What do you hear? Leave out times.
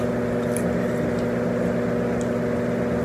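Steady mechanical hum, with faint, scattered wet clicks of chewing as a cheeseburger and fries are eaten.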